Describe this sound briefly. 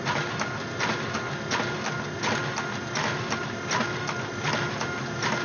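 A forging machine fitted with drawing dies drawing out a hot san mai steel billet.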